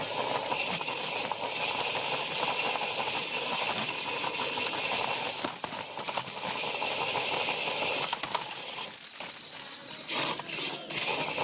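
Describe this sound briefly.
A small soccer robot's perforated metal frame rattling and clattering as it drives and jolts about, with a steady whine underneath from its drive motors.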